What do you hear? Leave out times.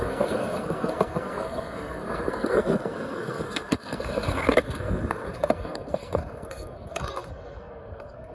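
Skateboard wheels rolling over concrete, a continuous rough rumble with short sharp clicks here and there.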